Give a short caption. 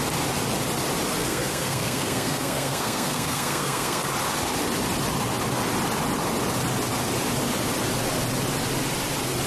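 Steady rain falling, an even hiss that swells gently now and then.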